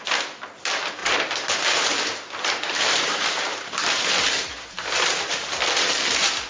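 Heavy paper crinkling and rustling as it is pulled and torn off a wrapped wooden shelf, in a run of crackly strokes with short lulls about half a second in and about four and a half seconds in.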